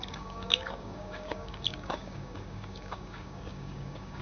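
Metal spoon and fork clinking lightly against a ceramic plate while lifting fried rice vermicelli: a handful of short, sharp clicks, spaced irregularly and mostly in the first half.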